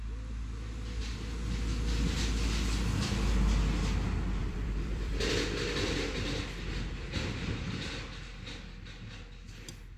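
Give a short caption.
A vehicle passing by.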